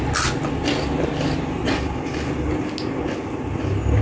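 A bite into a crunchy cassava-starch biscuit (biscoito de polvilho) about half a second in, followed by faint chewing with a few small crunches.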